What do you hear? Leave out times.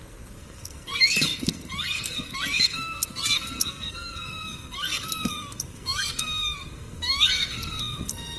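Rubber squeaky football toy squeaking over and over as a dog chews it, in quick runs of short squeaks that each fall in pitch, with pauses between the runs.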